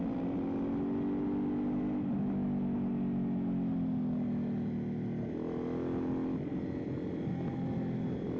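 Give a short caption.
Aprilia motorcycle engine heard from onboard.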